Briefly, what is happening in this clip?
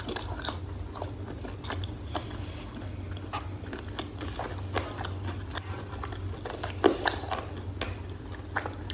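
Close-miked biting and chewing of crispy fried chicken: repeated crunches of the breading with wet chewing between them.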